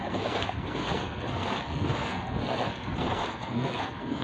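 Floodwater sloshing and splashing as someone wades through it, in an uneven, surging rush, with wind buffeting the microphone.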